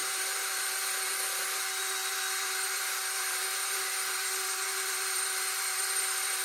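Cordless drill running at a steady speed, a steady whine with hiss, its bare rubber sanding drum spinning a Linotype keyboard cam held against it to free the cam's gummed-up bearing.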